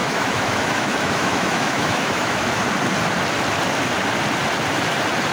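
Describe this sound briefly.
A river in flood after heavy rain, its muddy, silt-laden water rushing past in a steady, unbroken rush.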